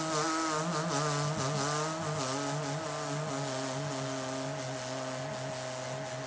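A man's long, low moan held without a break, wavering in pitch, sinking a little and fading slightly toward the end.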